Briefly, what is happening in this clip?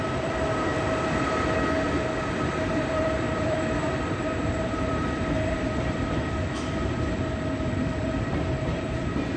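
Regional electric train moving slowly through a station, heard from on board.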